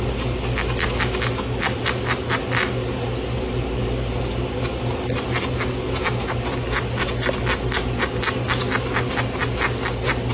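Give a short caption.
Chinchilla chewing a piece of banana.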